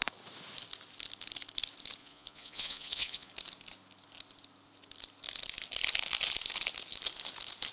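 A One Piece Card Game booster pack being torn open, its wrapper crinkling, with many small crackles throughout. The loudest rustling and tearing comes in the last few seconds.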